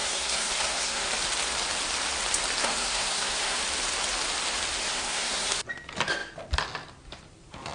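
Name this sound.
knocks and clicks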